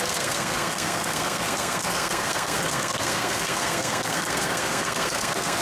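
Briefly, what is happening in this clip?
Heavy downpour from a storm cell: rain falling steadily and evenly, without let-up.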